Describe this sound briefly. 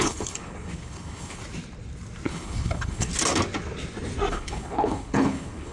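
Knocks and light clatter of wooden decor pieces being handled and set down on a metal store shelf.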